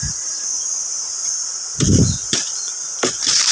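Dual-blade tomahawk axe chopping into a small tree trunk: several sharp blows of steel into wood, the heaviest about halfway through, with more in quick succession near the end.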